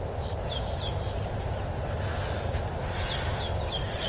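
A low steady rumble on the microphone, with small birds chirping in two runs of short high calls: one about half a second in, the other from about three seconds in.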